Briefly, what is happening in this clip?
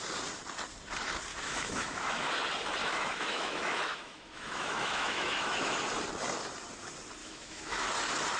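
Skis carving down a groomed snow slope.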